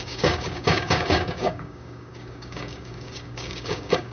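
A chef's knife sawing through a toasted sandwich on a plastic cutting board: a quick run of crisp crunches as the blade breaks the toast about half a second in, then a few more crackles near the end.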